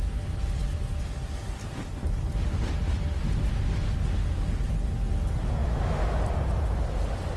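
Deep, steady, wind-like rumble with a faint held tone above it, part of a designed sound bed for fast flight. A brighter rushing swell rises about six seconds in and fades near the end.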